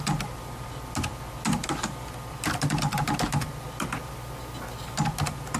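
Typing on a computer keyboard: uneven runs of quick keystroke clicks, with short pauses between the runs.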